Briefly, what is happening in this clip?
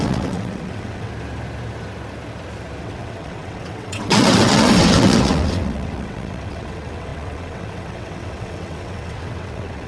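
Mack front-loader garbage truck idling.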